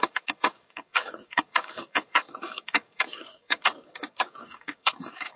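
Kent and Stowe oscillating hoe pushed and pulled through loose soil, its pivoting blade clicking and scraping in quick, irregular strokes, several a second, as soil is drawn over a planted bed.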